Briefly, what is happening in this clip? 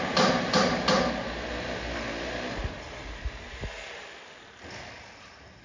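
Stick welder arc crackling and hissing in long runs with brief breaks while joining a steel roof frame.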